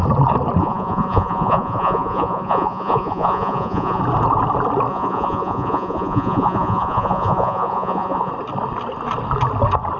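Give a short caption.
Underwater bubbling from divers' breathing gear, with a steady rushing hiss and many small scattered crackles.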